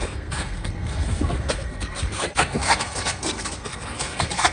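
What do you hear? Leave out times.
Quick, irregular scuffs and thuds of footwork and a swung training bag, over a steady low wind rumble on the microphone.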